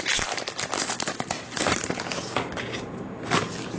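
Foil wrapper of an Upper Deck hockey card pack being torn open and crinkled by hand: dense crackling for about two seconds, then sparser crinkles with one more burst near the end.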